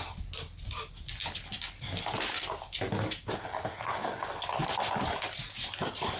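Boxer dog making short, whiny 'talking' vocal sounds, mixed with scuffs and knocks from paws and a rubber toy on a laminate floor.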